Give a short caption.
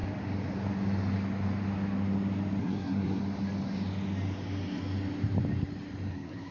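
A steady low engine hum, like a vehicle running nearby, with street noise and voices around it.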